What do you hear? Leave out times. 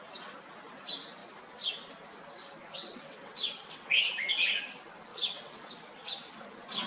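Red-whiskered bulbul calling.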